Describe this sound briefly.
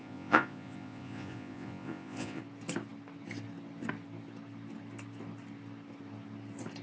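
Wooden spoon mixing wet ground ginger through halved limes in a stainless steel bowl.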